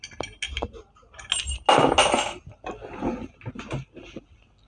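Light clicks, clinks and rattles of a pedestal fan's plastic stand pole and its metal screw being handled, with the loudest rattle about two seconds in.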